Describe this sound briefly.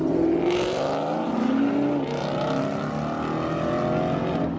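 Muscle cars accelerating hard away from an intersection and passing close by, one after another, their engines revving up in rising sweeps.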